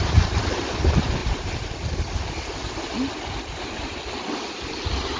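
Wind buffeting the microphone over small waves washing on a sandy shore. The gusting is strongest in the first second or so, then eases.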